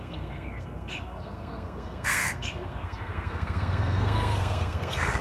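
Crows cawing, several short harsh calls a second or more apart, the loudest about two and a half seconds in, over a low hum that grows louder in the second half.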